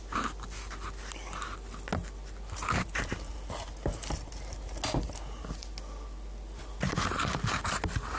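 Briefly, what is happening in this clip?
Handling noise from the recording device: irregular knocks, scrapes and rustles close to the microphone, with denser rustling in two stretches. A faint steady hum runs underneath.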